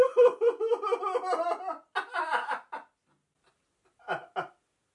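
A man and a woman laughing together in a deliberate laughter exercise: a long, high-pitched peal of laughter for about three seconds, a short pause, then two brief chuckles.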